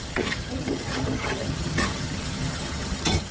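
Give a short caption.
Chopped pork sizzling in a frying pan as it is sautéed and stirred with a metal ladle.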